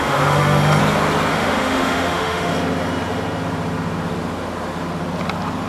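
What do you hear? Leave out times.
Cub Cadet 2082 garden tractor running while mowing, a steady engine note.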